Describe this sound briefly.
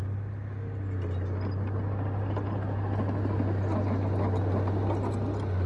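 Komatsu crawler bulldozer's diesel engine running steadily under load as the blade pushes dirt and rock.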